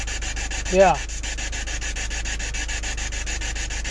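A steady hiss that pulses rapidly and evenly, over a low steady hum, with a short spoken "yeah" about a second in.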